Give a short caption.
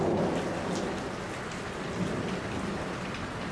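Steady heavy rain falling on a roof.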